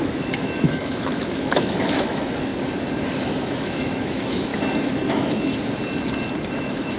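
Steady low engine hum under wind and water noise, with a few light knocks about a half and one and a half seconds in.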